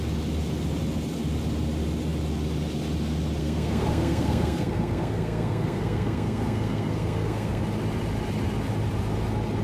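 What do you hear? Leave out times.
Light propeller aircraft's engine and propeller droning steadily, heard inside the cabin on final approach.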